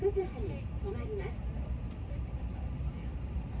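Steady low rumble of a Keihan train running, heard from inside the carriage.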